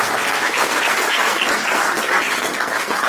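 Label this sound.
applause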